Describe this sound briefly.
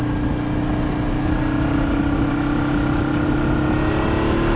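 Motorcycle engine running under way, heard from the bike itself over a steady rush of wind and road noise.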